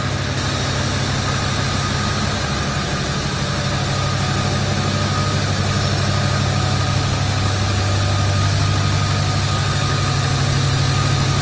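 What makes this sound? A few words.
truck engine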